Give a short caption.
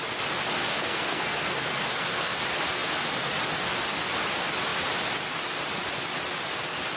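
Small waterfall splashing steadily into a shallow rock pool, an even rushing hiss.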